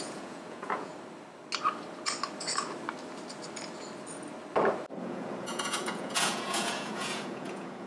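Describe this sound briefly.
Small hard coffee tools and cups being handled and set down on a countertop.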